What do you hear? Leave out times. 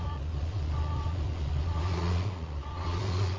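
Volvo VNL semi truck's diesel engine starting on the first attempt.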